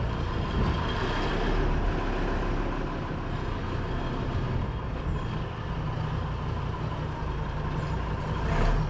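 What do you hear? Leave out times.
Deutz DX 90 tractor's air-cooled six-cylinder diesel engine running steadily as the tractor drives slowly, its level rising and falling a little.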